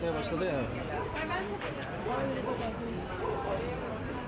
Karakolhane, Kadıköy, İstanbul, Turkey - 920b Walk on Kadıköy
Binaural recording of a walk on the "calm" part of Kadıköy.
Binaural recording made with DPA 4560 on a Tascam DR 100 MK III.
İstanbul, Marmara Bölgesi, Türkiye